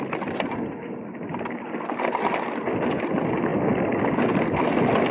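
Mountain bike running down a steep dirt-and-rock descent: tyres crunching over loose soil and stones while the bike rattles with many sharp clicks, growing louder toward the end.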